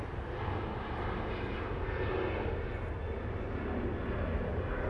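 An airplane passing, its engine noise a steady rumble that grows a little louder toward the end.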